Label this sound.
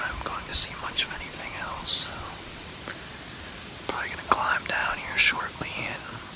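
whisper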